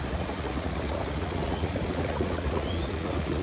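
Steady low outdoor background rumble with no distinct events. There is one faint, short rising chirp about two and a half seconds in.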